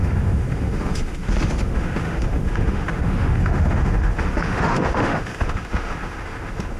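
Mountain bike ridden fast down a dirt singletrack: knobby tyres crunching and rattling over dirt and roots, with steady wind rumble on the camera microphone and a louder rush of noise about four and a half seconds in.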